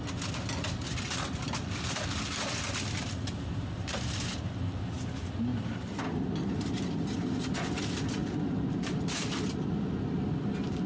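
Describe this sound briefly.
Metal tongs clicking against a grill grate and aluminium foil rustling as foil-wrapped racks of ribs are lifted off the grills. The sharp clicks and crinkles come irregularly over a steady low hum.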